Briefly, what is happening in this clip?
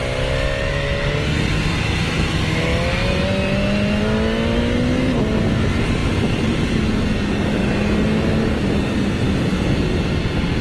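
BMW S1000R's inline-four engine heard from the rider's position, with heavy wind noise on the microphone.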